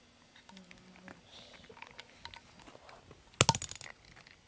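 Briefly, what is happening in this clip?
Glass jar with a metal screw-on lid being handled: small scattered clicks and scrapes as the lid is turned.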